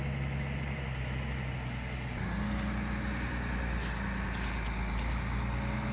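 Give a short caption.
Bell B40D articulated dump truck's diesel engine running steadily.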